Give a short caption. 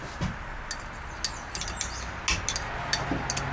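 Oil-seal circlip being worked into its groove in the outer tube of a 2021 Honda CRF250R front fork: a scatter of light metallic clicks and ticks.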